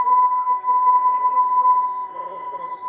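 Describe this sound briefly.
A steady 1 kHz audio test tone, one unbroken pitch. It is being fed into an AM CB transmitter to modulate its 27 MHz carrier to about 50%.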